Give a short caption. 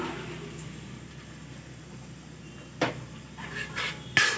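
A spatula scrapes and taps on a flat tawa while an onion paratha fries on it, over a faint steady sizzle.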